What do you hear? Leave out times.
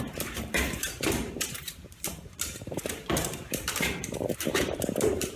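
A German Shorthaired Pointer walking down a staircase, its claws clicking and paws knocking on the stair treads, with a person's footsteps on the steps beside it.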